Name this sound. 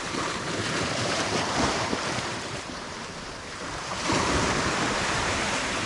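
ocean waves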